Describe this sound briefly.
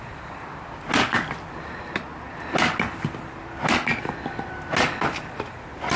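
Light Circassian shashka (sabre) chopping pieces off a thick vine held in the hand. There are about thirty sharp cracks of the blade cutting through the wood, many coming in quick runs of two to five strikes.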